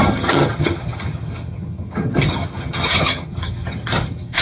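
Knocks and clicks of things being handled and moved about: a loud knock at the start, another about half a second in, a scatter of smaller clicks around two to three seconds, and a sharp click near the end.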